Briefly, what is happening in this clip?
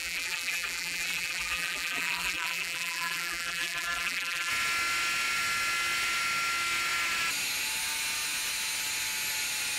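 Handheld rotary tool spinning a brass wire wheel brush at high speed as a small brass lighter part is held against it: a loud, steady high-pitched whine whose pitch wavers and shifts as the part presses on the wheel.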